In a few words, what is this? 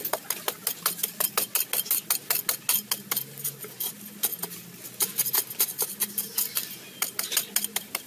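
digging tool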